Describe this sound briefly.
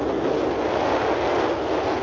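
Steady, even rushing noise with no speech, of the kind made by wind buffeting the microphone.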